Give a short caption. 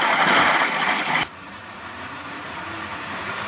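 Small electric motors whirring on a Lego Technic hovercraft speed-test rig.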